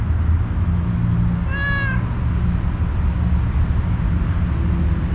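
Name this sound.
cat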